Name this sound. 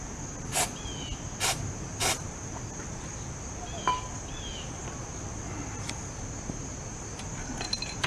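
aerosol spray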